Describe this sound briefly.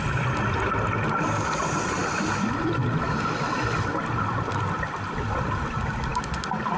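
Underwater sound of a scuba diver breathing through a regulator: a steady gurgling and bubbling.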